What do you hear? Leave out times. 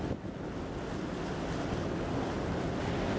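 Wind buffeting the microphone and water rushing and splashing around a small boat under way on choppy harbour water.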